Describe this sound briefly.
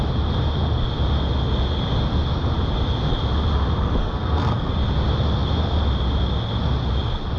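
Jet ski running at speed over choppy sea: a steady low engine drone with a constant high whine, under the hiss of spray and wind on the microphone.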